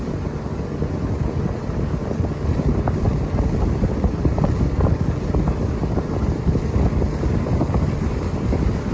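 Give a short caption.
A bass boat's engine running under way, with wind buffeting the microphone.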